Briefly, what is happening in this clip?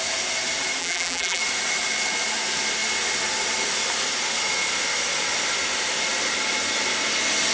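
ILIFE V5S robot vacuum, a suction-only model with no motorized brush, running steadily with an even fan whine that carries a high steady tone.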